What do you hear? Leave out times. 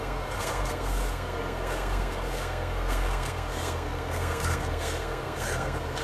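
Marker pen scratching across brown paper in short inking strokes, with a few light clicks of the pen against the sheet. A faint steady hum runs underneath.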